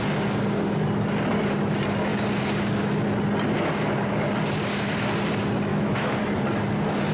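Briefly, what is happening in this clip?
Volvo EC290C excavator's diesel engine running hard with a steady drone while it pulls down masonry, with repeated swells of crashing and clattering rubble and brickwork.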